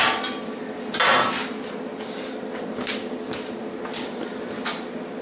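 Welded steel flat-bar ATV rack clanking against the quad's front end as it is set in place: two loud metallic clatters in the first second and a half, then a few lighter clinks.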